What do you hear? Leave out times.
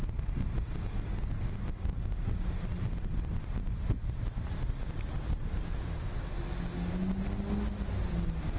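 Outdoor street noise with wind buffeting the microphone.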